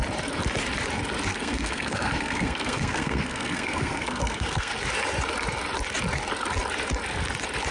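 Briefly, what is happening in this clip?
Mountain bike being ridden over a rough trail: continuous tyre noise with frequent rattles and knocks from the bike over bumps.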